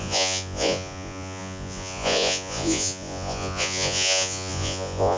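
Small hard dog treats being set down one at a time on a laminate floor: a handful of sharp little clicks and taps, a second or two apart.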